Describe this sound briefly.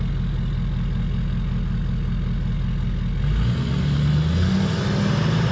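Ford 6.7 Power Stroke V8 turbo-diesel running steadily.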